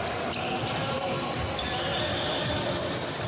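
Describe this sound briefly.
Basketball game sounds: a basketball bouncing on the wooden court as it is dribbled, and many short high squeaks of players' shoes on the floor, over the steady din of the sports hall.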